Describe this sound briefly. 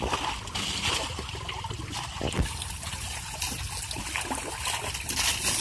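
Pond water poured by hand from a mug and bucket over a tractor, trickling and splashing as it runs off into the pond.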